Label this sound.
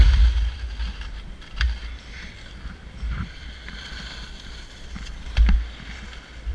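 skiing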